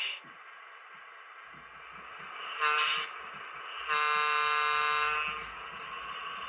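Model diesel locomotive's sound-system horn sounding a short toot and then a long blast, over a low engine rumble.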